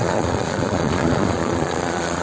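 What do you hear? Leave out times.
Leonardo AW169 twin-engine helicopter lifting off the pad and climbing away, its rotor beat and turbine noise loud and steady throughout.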